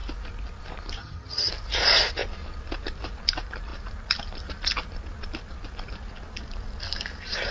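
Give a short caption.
Close-miked eating of crumb-coated fried chicken drumsticks.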